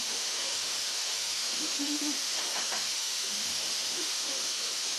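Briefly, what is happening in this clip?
Steady high-pitched hiss of background noise, unchanging throughout, with a few faint small sounds beneath it.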